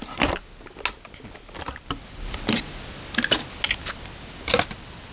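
Irregular light clicks and taps from a model dump truck and its plastic packaging being handled.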